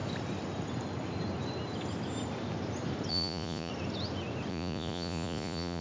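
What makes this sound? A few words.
bird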